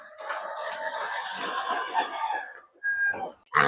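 A flock of chickens clucking and calling over one another. Near the end, a loud squawk that rises in pitch comes from a bird as it is grabbed.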